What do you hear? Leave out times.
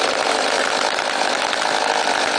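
Small engine of a radio-controlled rail dragster running.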